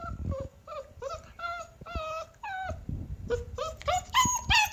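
Puppy whining and whimpering: a string of short, high-pitched cries that rise and fall, coming faster and louder in the second half. It is a crated puppy crying at being left alone.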